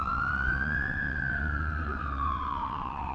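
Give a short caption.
Emergency vehicle siren wailing.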